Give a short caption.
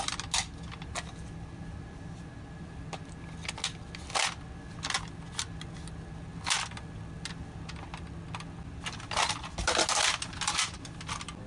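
Plastic toy blasters being reloaded by hand: sharp clicks and clacks of magazines pulled out and pushed home and slides racked. The clicks come singly and irregularly, with a few quick rattling runs of several clicks.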